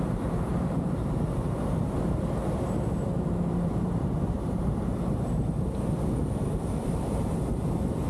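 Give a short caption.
Steady road noise of a car driving, a low rumble with wind on the microphone.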